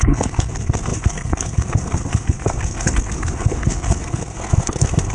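Paddling a racing surfski: irregular sharp knocks and splashes from the paddle strokes and water slapping the hull, a few a second, over a steady hiss of water, picked up through the deck-mounted camera.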